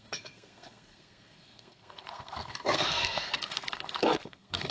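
Handling noise from a handheld camera being turned round: rubbing and knocking against the microphone that turns loud about three seconds in, after a quieter stretch.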